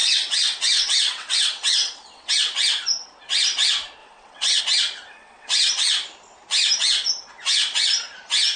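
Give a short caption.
A parrot calling with short, harsh squawks.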